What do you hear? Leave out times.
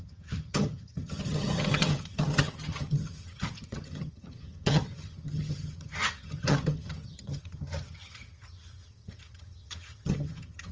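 Irregular knocks, thumps and clatter of things being handled.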